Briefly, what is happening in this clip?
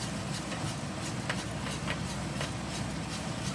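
10 kg gas-fired drum coffee roaster running steadily, its drum tumbling the beans with scattered faint clicks.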